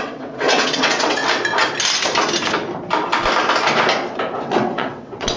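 Heavy steel chain rattling and clinking as it is handled and wrapped around a steel chassis rail, with a couple of brief knocks.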